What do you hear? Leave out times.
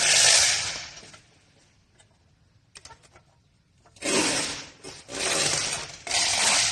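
Cordless impact driver running in several short bursts, driving screws into a plastic side cover panel.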